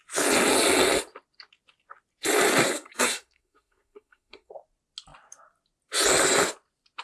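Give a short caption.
Close-up eating sounds of a person eating kalguksu noodles from spicy dumpling hot pot.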